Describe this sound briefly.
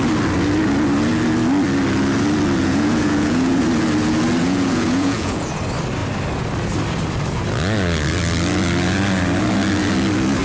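2022 Kawasaki KX450's single-cylinder four-stroke motocross engine heard from on board while racing.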